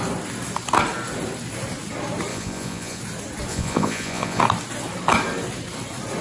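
Blue Trodat Printy 3912 self-inking plastic stamp pressed onto paper twice. Each stamping is a pair of plastic clacks under a second apart, the second one sharper and louder. Two light ticks come near the end.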